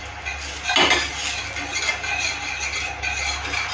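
A spatula knocks once on a flat tawa griddle about a second in, then rubs and scrapes back and forth across its surface, spreading oil over the pan.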